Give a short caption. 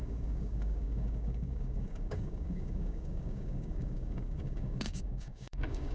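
Off-road 4x4 driving slowly along a rough dirt trail: a steady low engine and drivetrain rumble, with scattered knocks and rattles from the body and tyres over rocks.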